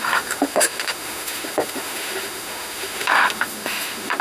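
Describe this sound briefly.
Metal parts of a vintage bench grinder's motor, its cast end housings and rotor shaft, handled and knocked together: scattered clinks and knocks.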